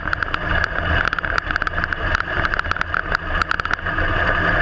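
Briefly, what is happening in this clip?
IMCA Modified dirt-track race car's V8 engine running hard at racing speed, heard from inside the cockpit as a loud, steady drone. Many short sharp ticks and knocks sound over it throughout.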